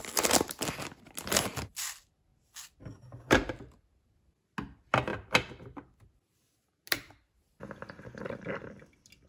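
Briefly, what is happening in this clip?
Water poured into the plastic reservoir of a Toshiba HCD-5MJ drip coffee maker.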